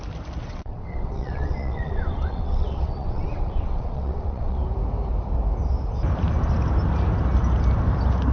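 Outdoor garden ambience: small birds chirping on and off over a low rumble. Near the end a louder, steady rushing noise takes over.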